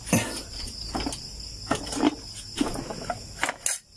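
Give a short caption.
Crickets chirping in a steady high trill, with a few sharp knocks and clatters scattered through it.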